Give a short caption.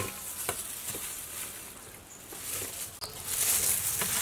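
Knife cutting leafy greens on a thick wooden chopping block.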